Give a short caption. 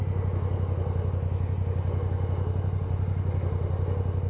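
2018 Yamaha MT-07's parallel-twin engine with an Akrapovic titanium exhaust, running at steady revs.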